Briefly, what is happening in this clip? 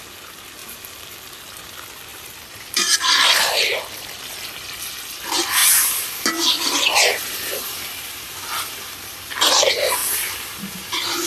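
Onion-tomato masala sizzling faintly in an iron kadai.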